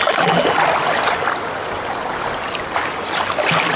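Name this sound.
water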